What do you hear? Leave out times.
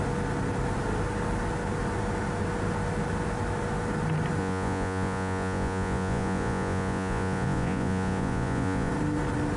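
Steady background hum and hiss with a faint constant tone, broken only by a few faint low sounds.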